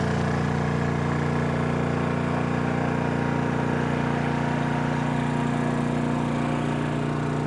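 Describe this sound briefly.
A steady engine-like drone of a motor running.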